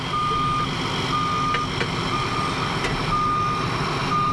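Reversing alarm on a New Holland FR9060 self-propelled forage harvester, beeping steadily about once a second over the running engine as the machine backs up to the wagon hitch. A single sharp knock sounds near the end.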